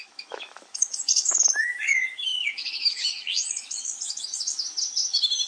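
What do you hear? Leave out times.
Small songbirds chirping and singing, several quick overlapping calls and trills.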